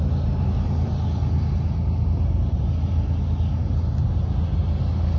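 Steady low engine rumble that holds an even level, with no horn or bell standing out.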